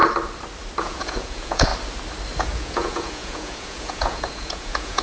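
Screwdriver prying along the edge of a Dell Inspiron 13-7359 laptop's bottom cover: scattered clicks and snaps as the plastic case clips are forced, the sharpest snap about one and a half seconds in.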